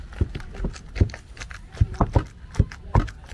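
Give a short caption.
Wooden pestle pounding plantain in a wooden mortar.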